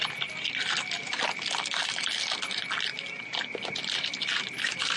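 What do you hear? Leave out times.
Campfire crackling with scattered small pops and crinkles, over a steady faint high-pitched tone.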